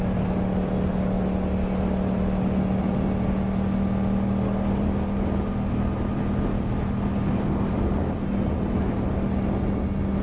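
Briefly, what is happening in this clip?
Yamaha MT-07's parallel-twin engine running through an Akrapovič exhaust at a steady cruise, its pitch holding almost constant with only a slight easing of the throttle mid-way.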